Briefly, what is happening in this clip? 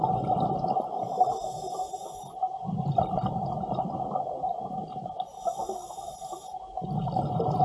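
Scuba diver breathing through a regulator underwater: a hiss from the regulator on each inhale.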